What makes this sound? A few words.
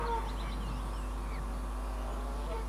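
osprey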